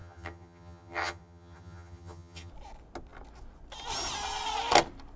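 A power drill with a T40 Torx bit runs for about a second, driving a hard-top screw into the Jeep Wrangler's windshield frame, and stops with a sharp click. A few light taps of handled hardware come before it.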